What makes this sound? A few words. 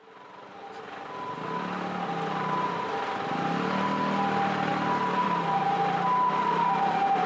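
siren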